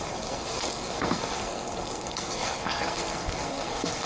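Glass noodles being stirred through curry sauce in a stainless steel wok with two wooden spatulas: soft wet squishing with a few light clicks of the spatulas against the pan, over a faint steady sizzle on low heat.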